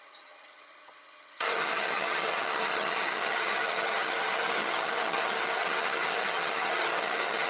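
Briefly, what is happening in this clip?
Tap water running and splashing over a plastic cooling-fan filter as it is washed by hand in a sink, with a few sharp clicks.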